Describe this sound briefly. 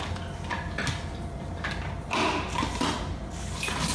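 Dog pushing a hard plastic ball toy about on a tile floor: scattered knocks and clatters.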